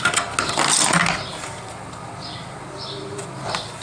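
Mould King plastic building bricks clicking and clattering as an assembled roof section is handled: a quick cluster of sharp clicks in the first second or so, then a couple of faint clicks near the end.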